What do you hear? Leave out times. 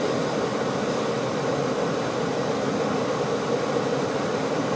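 Tesla Model S climate system running while parked.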